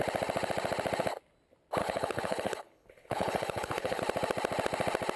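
Airsoft rifle firing three full-auto bursts in quick succession: a long one, a short one about two seconds in, and a longer one from about three seconds in, each a fast, even rattle of shots.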